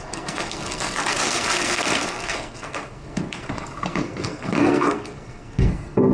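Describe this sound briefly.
Unboxing handling noise: a cardboard box being slid open and rustled, and a plastic filter water bottle handled, unscrewed and knocked on a wooden table.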